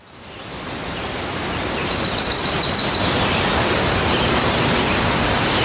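Outdoor ambience fading in from silence as a steady hiss of air. About one and a half seconds in, a bird sings a quick run of high repeated chirps for a little over a second.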